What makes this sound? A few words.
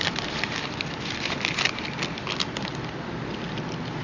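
paper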